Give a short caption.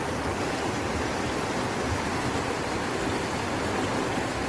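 Fast, shallow mountain stream rushing over rocks in white-water rapids, a steady unbroken rush of water.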